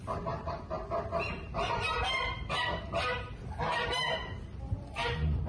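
Geese honking: a string of short, repeated calls, loudest and most frequent in the middle.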